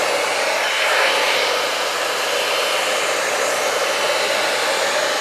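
T3 Micro AireBrush Duo hair dryer brush running, a steady rush of blown air with a thin high whine. It cuts in abruptly at the start.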